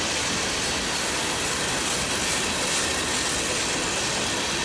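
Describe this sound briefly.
CSX freight train cars, covered hoppers, tank cars and gondolas, rolling steadily past with their wheels running on the rails.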